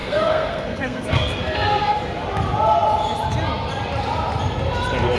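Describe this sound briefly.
Sounds of a basketball game in a large, echoing gymnasium: overlapping, indistinct voices of spectators and players, with a basketball bouncing on the hardwood floor.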